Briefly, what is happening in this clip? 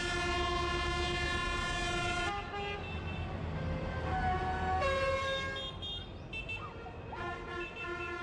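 Decorated tractors and lorries passing with a low engine rumble, while a vehicle horn sounds a string of long held notes at several different pitches.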